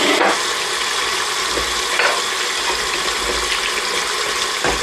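A stainless steel pot of vegetable broth simmering with a steady low hiss while vegetables are set into it by hand. Two sharp knocks come right at the start, another about two seconds in, and lighter clinks near the end.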